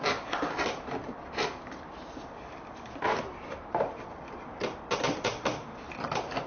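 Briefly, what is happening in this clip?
Hard plastic trim and cover pieces being worked into place by hand: irregular sharp clicks, knocks and clatter, some in quick clusters, as the plastic is bent, pushed and snapped onto its mounting pins.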